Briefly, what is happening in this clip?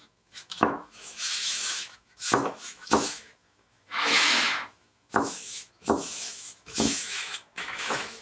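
Hands rubbing, sliding and pressing thin wood veneer sheets and wooden pieces over a wooden table top, in short irregular scratchy strokes.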